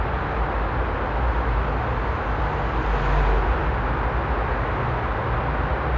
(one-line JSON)
{"title": "Schlossufer, Düsseldorf, Deutschland - Düsseldorf, Rheinufertunnel", "date": "2012-11-19 13:45:00", "description": "Inside the Rheinufertunnel, an underearth traffic tunnel. The sound of the passing by traffic reverbing in the tunnel tube.\nThis recording is part of the exhibition project - sonic states\nsoundmap nrw - topographic field recordings, social ambiences and art placess", "latitude": "51.23", "longitude": "6.77", "altitude": "33", "timezone": "Europe/Berlin"}